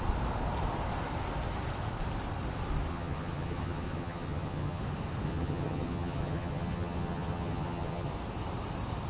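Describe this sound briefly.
A steady, high-pitched chorus of insects that never lets up, over low background noise.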